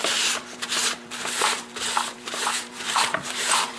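Paper towel wiping and rubbing the dirty housing around the clutch drum of a Stihl MS 250 chainsaw, in short repeated strokes, about three a second.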